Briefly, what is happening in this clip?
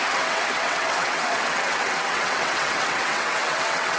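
Opera-house audience applauding steadily throughout, with scattered cheering voices in the clapping.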